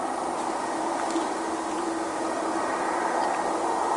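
Boeing 787-8's GEnx jet engines running at low power as the airliner turns onto the runway to line up for take-off: a steady hum with one held note.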